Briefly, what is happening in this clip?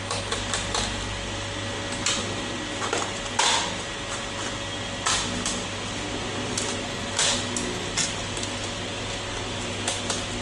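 Sharp plastic clicks and snaps, a dozen or so at uneven intervals.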